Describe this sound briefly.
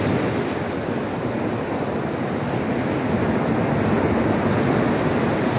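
Ocean surf.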